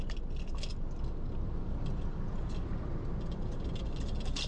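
A boat's engine idling with a steady low rumble, with a few light clicks and clinks from a lure and hooks being handled.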